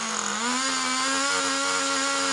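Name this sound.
chainsaw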